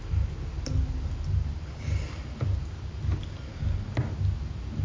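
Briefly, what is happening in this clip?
Close-miked chewing of raw seafood: a steady rhythm of jaw movements with scattered sharp, wet clicks now and then.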